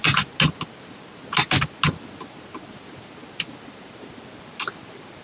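Computer keyboard keys pressed in quick runs: about five clicks at the start, about four more a second and a half later, then two single clicks, one faint.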